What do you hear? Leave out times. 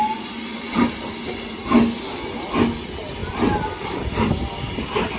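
Steam locomotive, a BR Standard Class 4 4-6-0 No. 75069, moving slowly past at close range.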